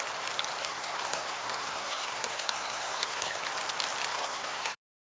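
A steady crackling hiss, dotted with many small clicks, that cuts off abruptly about five seconds in, followed by dead silence.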